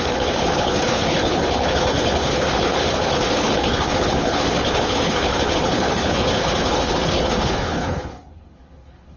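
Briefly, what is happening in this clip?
Yamaha PW80's small single-cylinder two-stroke engine, freshly rebuilt after a locked-up motor, running steadily.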